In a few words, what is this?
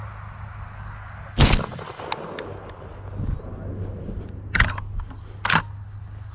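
shotgun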